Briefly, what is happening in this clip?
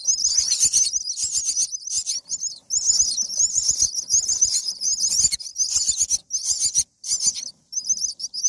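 Common myna nestlings begging to be fed: a dense, high-pitched chorus of rapid, continuous calls.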